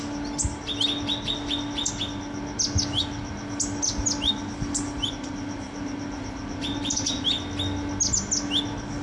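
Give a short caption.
Caged kinoi sunbird chirping: many short, high, quickly falling notes and fast runs of notes, coming in irregular bursts, over a steady low hum.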